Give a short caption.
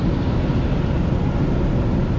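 Steady low rumble of a car's road and engine noise, heard inside the cabin while driving at highway speed on a wet road.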